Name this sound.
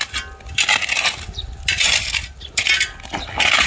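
shovel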